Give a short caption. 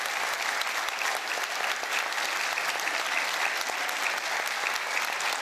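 Audience applauding steadily, a long, even round of clapping.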